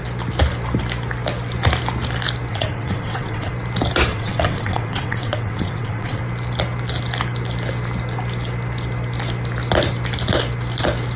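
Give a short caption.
German shorthaired pointer gnawing a beef soup bone.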